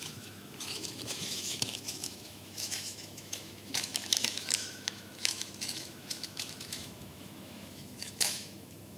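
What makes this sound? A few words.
crinkling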